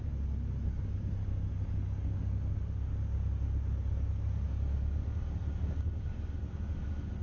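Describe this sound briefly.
Motorcycle being ridden slowly along a street: a steady low rumble of engine and riding noise.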